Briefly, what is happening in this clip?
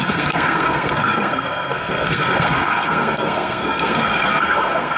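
Scuba diver's regulator breathing underwater, heard through the camera housing.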